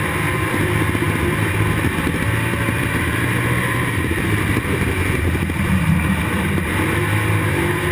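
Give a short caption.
IMCA Stock Car's V8 engine running hard at race speed, heard from inside the cockpit, with its note rising and falling a little as the throttle comes off and back on through the turns.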